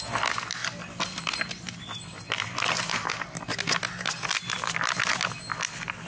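Plastic packet crinkling and crackling as cocoa powder is shaken out of it into a large aluminium bowl, an irregular run of sharp crackles.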